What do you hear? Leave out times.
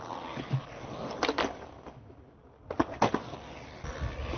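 Skateboard wheels rolling over concrete ramps, with repeated sharp clacks of the board and trucks at tricks and landings.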